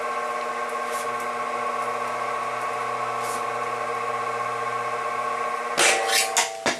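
Eastwood bead roller drive motor running steadily at half speed with a whine while the rollers form a bead in a sheet of metal. About six seconds in comes a sudden loud metallic clatter, and the motor whine fades out soon after.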